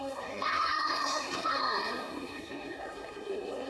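A child's loud, high-pitched squeal lasting about a second and a half, starting just over half a second in, over the steady chatter of a crowd of children and adults in a hall.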